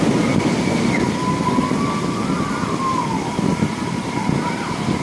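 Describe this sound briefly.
Wind rushing over the microphone on a spinning chair swing ride, a steady low rumble, with a thin whine that wavers up and down in pitch.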